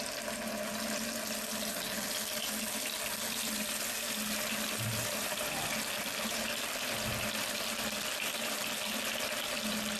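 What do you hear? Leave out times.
Marinated fish pieces frying in hot oil in a shallow pan.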